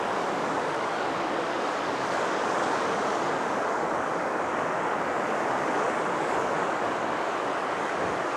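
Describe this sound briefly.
Small ocean waves breaking and washing up the sand at the shoreline.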